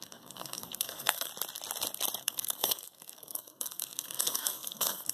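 Clear plastic wrapping crinkling and rustling as packs of scrapbook paper are handled and moved in a cardboard box, irregular crackles with a few sharper snaps.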